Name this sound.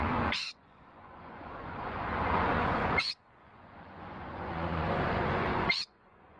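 parrots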